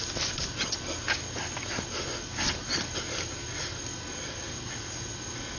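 A boxer breathing hard while shadowboxing, with a run of short, sharp bursts over the first three seconds or so as punches are thrown, then only a steady low hiss.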